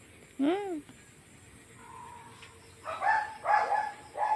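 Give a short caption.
Animal calls.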